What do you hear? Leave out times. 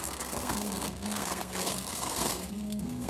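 Clear plastic poly bags crinkling and rustling continuously as a clothing top is handled and pulled out of its bag.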